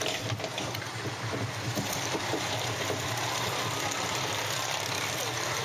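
A recorded roller coaster running: a steady low rumble with faint clatter from the train on its track.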